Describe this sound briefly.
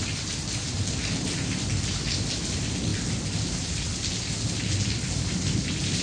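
Steady rain hissing.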